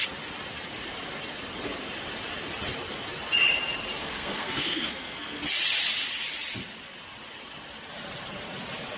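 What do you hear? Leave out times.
Conveyor-belt vacuum packing machine running with a steady hum, broken by about five sharp hisses of air.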